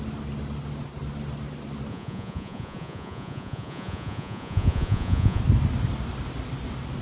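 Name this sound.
wind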